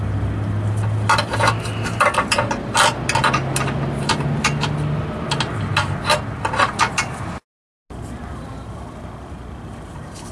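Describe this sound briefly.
Scattered metallic clicks and clinks of hand tools and parts being worked at the underside of an automatic transmission while the pan and filter are reinstalled, over a steady low hum.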